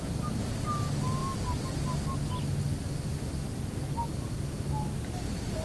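A bird calling in short, high chirps: a quick run of notes about a second in, then a few scattered ones later, over a steady low hum.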